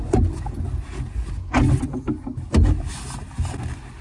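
Three sharp knocks with low thumps and fabric rustling as someone kneels and moves about inside a hard-shell rooftop tent, handling its bedding and frame; a short rustle near the end.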